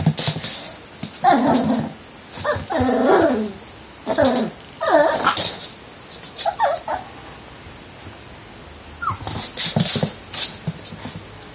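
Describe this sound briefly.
Nine-week-old Cavalier King Charles Spaniel puppy giving a string of short, high, growly barks and yips, several falling in pitch, with bursts of clicking and scuffling between them.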